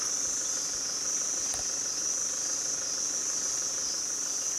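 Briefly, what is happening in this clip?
Steady high-pitched chorus of forest insects, wavering slightly in level, with a few faint clicks.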